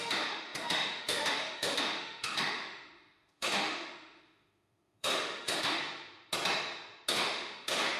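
Motorized wall-mounted bike lift raising its carriage loaded with two bikes, giving a series of sharp metallic clanks at uneven intervals, each ringing out, with a pause of over a second partway through.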